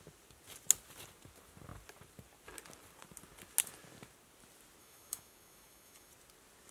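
Dry twigs snapped off a conifer's lower branches by hand: a few sharp cracks, the loudest about half a second in and about three and a half seconds in, with faint crackling of branches between.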